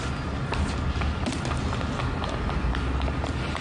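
Outdoor background noise: a steady low rumble, with a few light clicks and one sharp knock about one and a half seconds in.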